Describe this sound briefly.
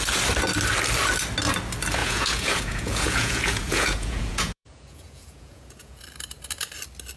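Thick purple slime squished and kneaded by hand, a loud, wet crackling with many small pops.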